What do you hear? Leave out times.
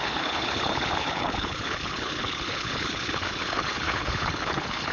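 ATV engine running while riding, with wind rushing over the microphone. The engine note swells and climbs in pitch several times.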